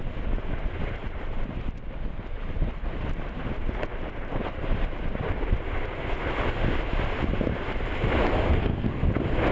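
Wind buffeting a board-mounted microphone at speed, mixed with a snowboard scraping and hissing over snow as it carves.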